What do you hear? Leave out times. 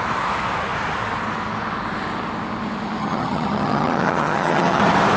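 City street traffic: about four cars pass one after another, each swelling and fading, with a low engine hum under the last pass.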